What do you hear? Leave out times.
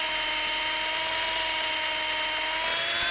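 MJX F45 single-rotor RC helicopter whining steadily in flight, heard from the camera on board.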